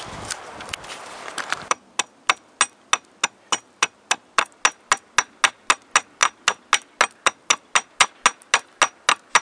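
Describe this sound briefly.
Axe chopping a small piece of wood held upright on a chopping stump.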